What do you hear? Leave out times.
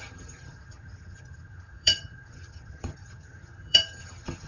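Paintbrush clinking against hard watercolour palette wells and dishware: three short ringing clinks.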